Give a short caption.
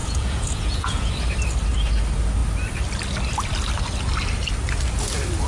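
Lakeside outdoor ambience: a steady low wind rumble on the microphone with faint water sounds, and short bird chirps and small clicks now and then.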